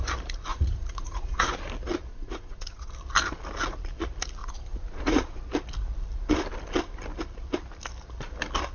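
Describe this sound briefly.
A person biting and chewing hard, crunchy penne-shaped pasta pieces: many sharp, irregular crunches one after another.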